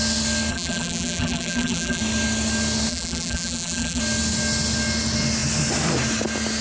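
A steady mechanical hum with one constant low pitch over a low rumble. About five and a half seconds in there is a brief rustle of the phone being handled and a sharp knock.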